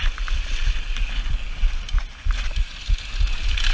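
Onboard sound of a downhill mountain bike running fast over a gravel trail: wind buffets the camera microphone in low rumbling gusts, with scattered clicks and rattles from the bike and the stones under the tyres.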